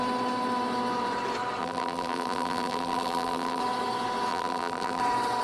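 Front-mounted electric winch on a Yardcart YS200 running under load, a steady motor whine as it winds in cable and lifts the front of the vehicle off the ground.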